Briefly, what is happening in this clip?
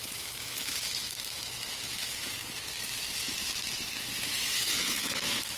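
Steak sizzling on the grate of a charcoal kettle grill, a steady hiss of fat frying over hot coals with many small pops and crackles.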